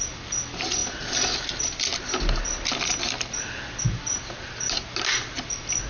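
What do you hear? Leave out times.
Hard plastic clicks and knocks as a Transformers Springer action figure is handled and posed, its gun being fitted into its hand.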